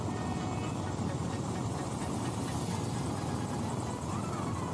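Steady rumble of a moving vehicle's engine and road noise, with wind buffeting the microphone, while travelling along a road.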